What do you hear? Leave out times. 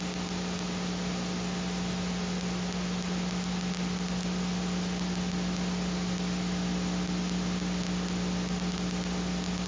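Steady hiss with a strong electrical hum and scattered crackling clicks, the noise track of a transfer of old silent home-movie film.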